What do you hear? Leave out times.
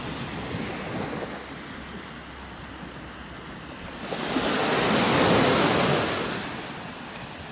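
Surf breaking and washing up a sandy beach.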